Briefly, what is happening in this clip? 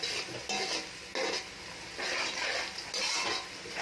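Sliced onions sizzling in hot oil in a metal karahi, browning.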